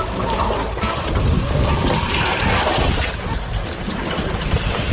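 Wind buffeting the microphone aboard a fishing boat at sea, with water sloshing and a few scattered knocks.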